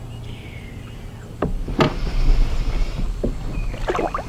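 A sharp knock on the boat about two seconds in, then low rumbling handling noise and a few water splashes near the end as a largemouth bass is let go over the side.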